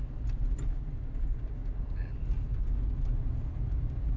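Low, steady rumble of a car's engine and tyres heard from inside the cabin while driving.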